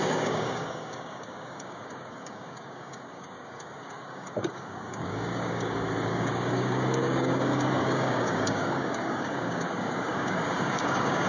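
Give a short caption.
Car engine and road noise heard from inside a slowly moving car.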